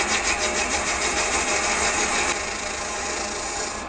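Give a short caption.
Metal lathe turning down a cast iron bar with a carbide insert tool: a steady machine hum under a dry, scratchy cutting noise that pulses quickly and evenly.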